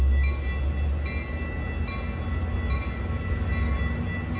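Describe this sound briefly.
Metra commuter train of bi-level coaches approaching and passing.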